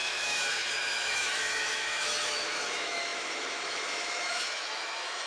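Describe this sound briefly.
Evolution Rage2 14-inch multi-purpose chop saw running.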